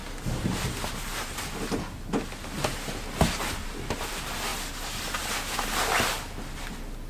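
Fabric rustling as hands handle and smooth a knit sweater on a wooden table, with irregular swishes and a few soft knocks.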